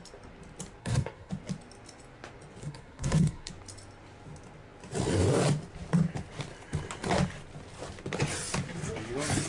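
Taped cardboard shipping case being opened by hand: scattered knocks on the box, a longer ripping of the tape seam about five seconds in, and more tearing and rustling of cardboard flaps near the end.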